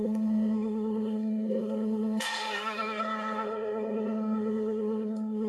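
Large church bell struck by its clapper, worked by ringers pulling ropes, ringing on with a long steady hum of several tones. One hard strike lands a little under two and a half seconds in and renews the ring.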